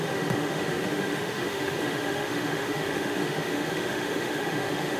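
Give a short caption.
Sauce simmering in a nonstick pan on an induction hob: a steady hiss with a steady hum from the hob.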